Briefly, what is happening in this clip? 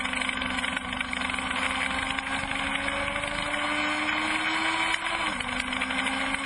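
Kawasaki ZX-12R inline-four sport bike engine at speed, heard from on board over heavy wind rush.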